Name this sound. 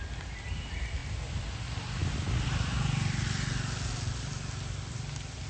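ambience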